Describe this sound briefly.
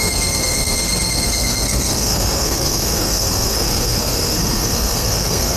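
Chorus of higurashi cicadas (Tanna japonensis) as a steady high-pitched hiss.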